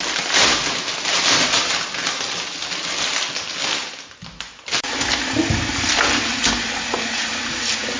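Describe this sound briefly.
Kitchen tap running into a glass bowl of strawberries, the water splashing over the fruit, in three spells with short breaks between.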